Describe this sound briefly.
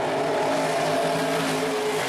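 A pack of IMCA modified dirt-track race cars racing together, their V8 engines making a loud, steady drone of several overlapping engine notes that rise and fall as the cars accelerate and lift through the turns.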